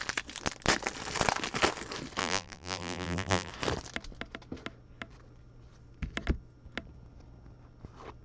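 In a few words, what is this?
card pack wrapper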